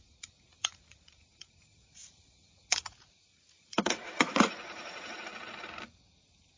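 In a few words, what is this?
beer bottle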